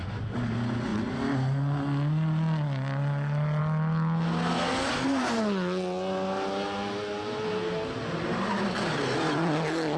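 Rally car engines working hard on a tarmac stage. First a classic Volvo 140-series saloon accelerates, its engine note rising and stepping through gear changes. About halfway through, a Citroën DS3 rally car's engine is heard, its pitch falling as it brakes and passes, then pulling again.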